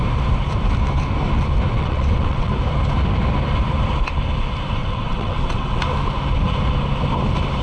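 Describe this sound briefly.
Wind buffeting the microphone and rushing spray from a banana boat towed fast over a churning wake, with the steady drone of the towing motorboat's engine underneath.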